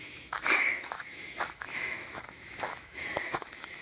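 Several faint footsteps crunching on unpaved dirt and gravel, irregularly spaced, a step every half second or so.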